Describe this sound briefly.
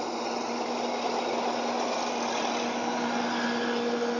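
Rice combine harvester running while harvesting, its engine and threshing gear making a steady drone with a constant hum. It grows a little louder as the machine passes close by.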